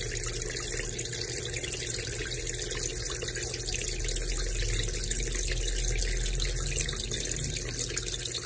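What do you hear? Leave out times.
Brastemp Eggo mini washing machine slowly filling with water for its rinse: a steady, unbroken run of water pouring into the tub.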